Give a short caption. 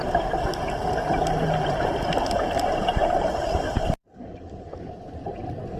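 Underwater ambient noise picked up through a dive camera's housing: a steady low rush of water.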